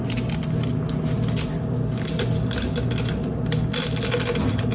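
Cut flowers being handled: scattered small clicks, taps and rustles of the stems and wrapping, over a steady low hum.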